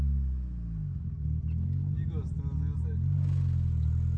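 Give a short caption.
Turbocharged VW Voyage engine with a straight-through exhaust, heard from inside the cabin while accelerating hard through the gears.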